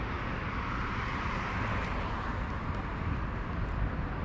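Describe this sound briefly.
Cars driving past on a city street over a steady traffic hum.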